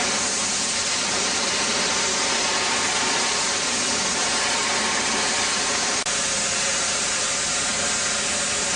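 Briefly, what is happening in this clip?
Ultra-high-pressure water jet (1000–2500 bar hand lance) blasting old paint and rust off a ship's steel hull: a loud, steady hiss with a faint machine hum underneath.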